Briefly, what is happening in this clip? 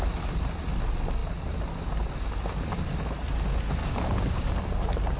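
Dacia Duster driving over a loose gravel and dirt track, heard from outside the body by the wheel: a steady low rumble of tyres on stones and wind on the microphone, with scattered clicks of gravel.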